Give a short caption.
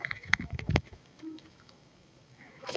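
Tarot cards being shuffled and handled: scattered soft clicks and rustles in two spells.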